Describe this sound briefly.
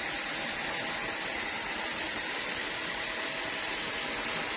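Band sawmill running steadily with a constant machine whine. A few short knocks come and go over it.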